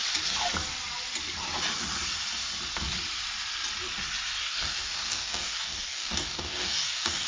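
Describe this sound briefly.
Bone-in beef pieces sizzling as they fry in hot oil in a metal pot, being seared before the spices go in. A spatula stirs them, with occasional scrapes and knocks against the pot.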